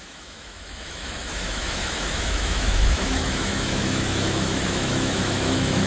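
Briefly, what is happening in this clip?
Waterfall rushing steadily as several streams pour over a rock face into a pool.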